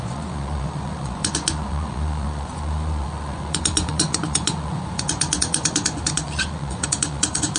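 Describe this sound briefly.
Steel palette knife scraping and smearing thick acrylic paint on a flat board, giving runs of rapid, sticky clicks that come and go.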